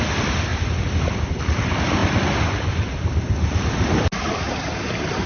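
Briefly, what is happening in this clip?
Small sea waves washing up on a sandy beach, with wind buffeting the microphone.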